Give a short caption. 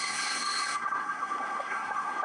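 Scuba diver breathing through a regulator underwater.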